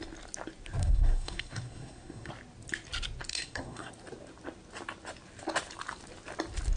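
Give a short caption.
A person chewing and crunching food.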